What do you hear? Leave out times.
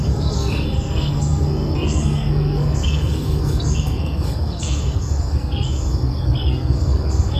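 Woodland ambience: a steady high insect drone and regular short chirps from insects and birds, over a steady low rumble from a distant aircraft, which the camper takes for a helicopter flying around nearby.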